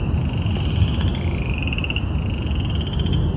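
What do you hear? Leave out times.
A chorus of night-calling animals.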